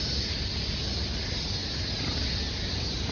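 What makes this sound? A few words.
crow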